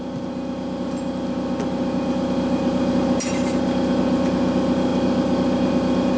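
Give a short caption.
Air chisel (pneumatic hammer) running in two bursts.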